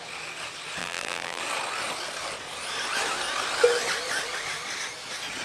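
Electric RC buggies racing on a dirt track: motors whining with wavering pitch over the rush of tyres on dirt, with a brief tone standing out about three and a half seconds in.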